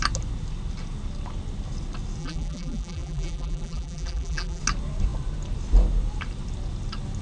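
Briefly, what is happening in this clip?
A calico cat lapping milk from a plastic bowl: soft, irregular wet clicks of its tongue, over a low background rumble.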